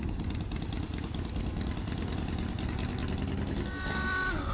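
A motorcycle engine running, low-pitched and loud, with a short held higher tone over it about four seconds in.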